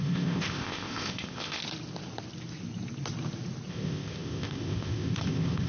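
Footsteps crunching through dry leaf litter and twigs on the forest floor, with several sharp snaps and crackles of sticks and branches.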